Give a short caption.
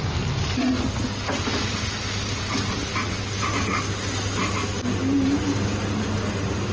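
Cooked noodles being scraped from a metal strainer into a frying pan and stirred with a wooden spatula: soft scraping and stirring with a few knocks of utensils against the pan.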